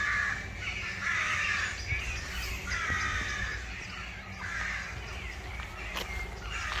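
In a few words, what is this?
crow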